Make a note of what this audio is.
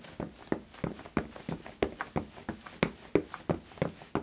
Sound effects > Human sounds and actions
Footsteps w Clothes Loop
Heavy boots walking on tile floor loop with body/clothes shuffling movement sound.